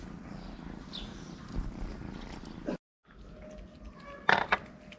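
A cat purring in a low, steady rumble. After a brief cut, kittens eat wet food from plastic bowls, with a few sharp clicks.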